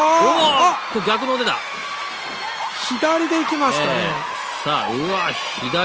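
Women yelling and screaming in short, high, rising and falling cries as one wrestler punches her mounted opponent in the face.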